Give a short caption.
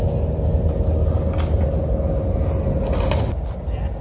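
A bicycle being ridden over rock and concrete and down steps: a rumbling rolling noise with rattles and several sharp knocks.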